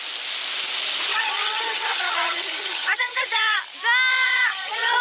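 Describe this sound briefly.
A woman's high, drawn-out squeals and excited exclamations on a sky-cycle ride along a cable, over a rushing hiss that swells and fades a few times.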